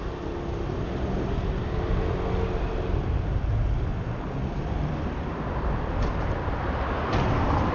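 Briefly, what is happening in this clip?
Low rumble of wind and road buffeting on a bike-mounted action camera riding along a street.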